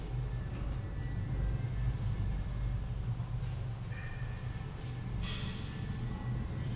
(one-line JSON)
{"title": "vianden, trinitarier church, mass", "date": "2011-08-09 20:40:00", "description": "Inside the church witnessing an evening mass. The sound of the organ and the singing of the community. Finally a short prayer by Dechant Feltes.\nVianden, Trinitarier-Kirche, Messe\nIn der Kirche während einer Abendmesse. Das Geräusch der Orgel und das Singen der Kirchengemeinschaft. Am Schluss ein kurzes Gebet vorgetragen von Dechant Feltes.\nVianden, église de la Sainte-Trinité, messe\nDans l’église pendant la messe du soir. Le bruit de l’orgue et le chant de la communauté paroissiale. Pour finir, une courte prière récitée par Dechant Feltes.\nProject - Klangraum Our - topographic field recordings, sound objects and social ambiences", "latitude": "49.93", "longitude": "6.20", "altitude": "240", "timezone": "Europe/Luxembourg"}